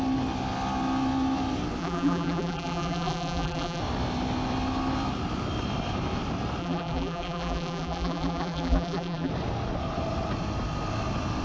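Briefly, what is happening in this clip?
Dirt bike engine revving as the rider pulls through the gears, its pitch climbing in short runs and dropping at each shift. Heavy wind noise sits on the microphone under it.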